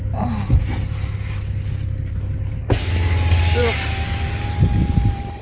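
A car's electric power window motor lowering the glass: a click about halfway in, then a steady whine for about three seconds as outside noise comes in, over the low hum of the idling engine.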